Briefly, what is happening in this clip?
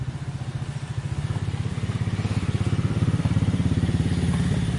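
An engine running steadily with a low, rapidly pulsing rumble.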